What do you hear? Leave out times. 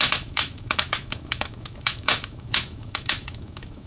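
Wood fire crackling in a fireplace: irregular sharp pops and snaps over a low, steady rumble.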